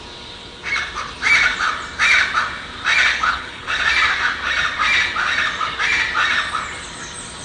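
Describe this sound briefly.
Scaled chachalaca giving its harsh, repeated 'ara-cuã' call in three bouts.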